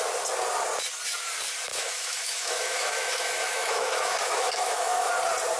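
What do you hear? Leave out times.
Scattered sharp metal clicks and taps over a steady hiss, as a locking C-clamp and steel fence-post parts are handled and set up.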